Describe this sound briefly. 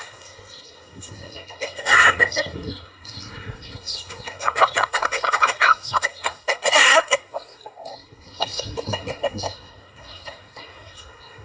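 Flock of chickens clucking and calling, with several louder drawn-out calls, among them a rooster crowing.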